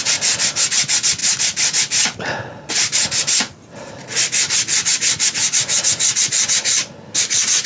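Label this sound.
sandpaper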